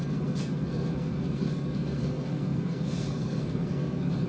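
Electric commuter train heard from inside the carriage as it runs slowly along a station platform: a steady low hum and rumble. There are two brief faint hisses, about half a second in and about three seconds in.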